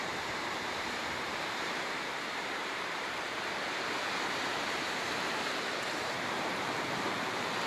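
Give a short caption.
Surf breaking in shallow water along a sandy beach: a steady wash of wave noise that swells and eases slightly.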